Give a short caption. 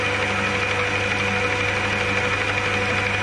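Metal lathe running at a steady speed while a boring bar takes a light cut inside a tube held in the three-jaw chuck: a steady motor and gearing whine made of several held tones.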